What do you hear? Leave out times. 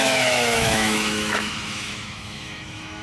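Electric radio-controlled warbird model making a fast low pass. The steady motor-and-propeller whine swells.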